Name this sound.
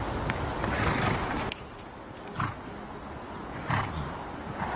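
horse hooves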